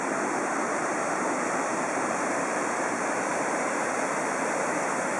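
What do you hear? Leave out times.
Rushing water of a rocky cloud-forest stream and waterfall: a steady, even wash of falling and tumbling water with no break or change.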